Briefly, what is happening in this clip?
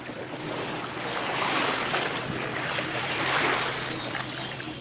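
Small waves washing in and out over shallow water at the shoreline, the wash swelling and fading several times, over a steady low hum.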